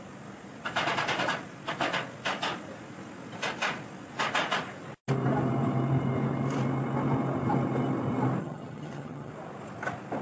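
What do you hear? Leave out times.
Metal engine parts, pistons and connecting rods, clinking and knocking as they are handled and set down.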